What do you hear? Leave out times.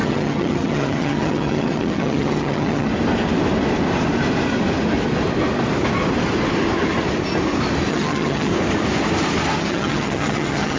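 Freight cars (gondolas and tank cars) rolling past at close range: a steady rumble and clatter of steel wheels on the rails.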